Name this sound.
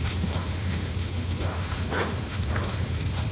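dog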